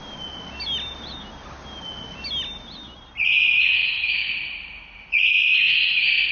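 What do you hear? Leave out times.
Birds chirping outdoors with a few short calls.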